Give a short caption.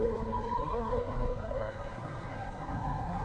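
Mitsubishi GTO-VVVF traction inverter and motors of a Kyoto Subway Series 50 car whining as the train accelerates, several tones rising slowly together, over a low rumble of motors and wheels.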